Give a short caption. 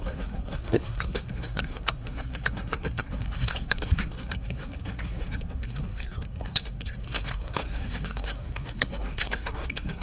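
A person biting and chewing crispy battered onion rings and a cheeseburger close to the microphone.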